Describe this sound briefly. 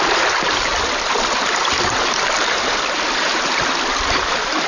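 Creek water rushing steadily through a freshly breached beaver dam.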